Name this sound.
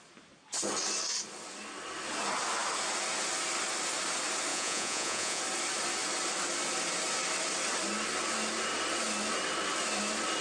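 pressure washer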